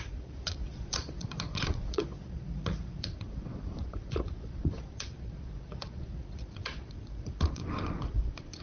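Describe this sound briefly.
Irregular small metallic clicks and ticks of a hook pick working the pins of an Assa Ruko lock cylinder under tension from a tension wrench.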